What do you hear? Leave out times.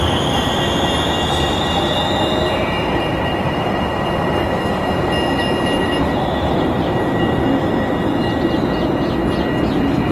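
Alstom Citadis tram pulling away from a stop.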